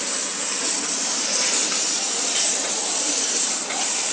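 Fiber laser cutting machine cutting 2 mm aluminum sheet: a loud, steady hiss of assist gas jetting from the cutting head's nozzle.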